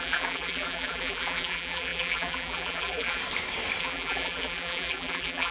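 Steady hiss, with a cluster of sharp crinkles near the end as a small vanilla powder sachet is torn open and shaken out over the flour.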